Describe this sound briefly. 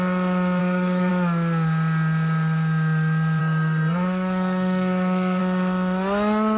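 Electric motor and propeller of a Bixler RC foam plane, heard from on board.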